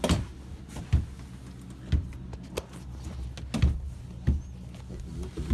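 Footsteps on a hard floor, a sharp knock roughly once a second, over a steady low hum.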